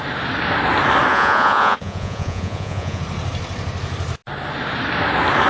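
Vehicle noise on snowy roads in short, abruptly cut segments. A hissing rush grows louder for about two seconds. Then comes a steady, quickly pulsing low rumble of a car driving, and then the same building rush again.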